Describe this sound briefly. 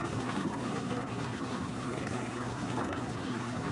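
Hot tub water trickling and splashing over a steady low hum.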